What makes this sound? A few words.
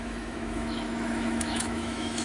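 simmering pan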